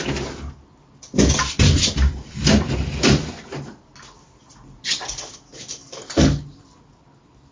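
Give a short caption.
Close rustling and bumping in three bursts, with quiet between them: a phone being moved and handled near its microphone.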